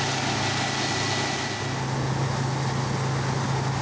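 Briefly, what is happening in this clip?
New Holland combine harvester running while it unloads grain through its auger into a trailer alongside.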